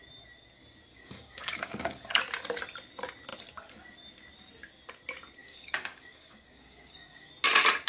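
Wet raw peanuts being handled and dropped into water in a plastic blender jar: a run of small splashes, drips and clicks, then scattered clicks, and a louder half-second rush of noise near the end.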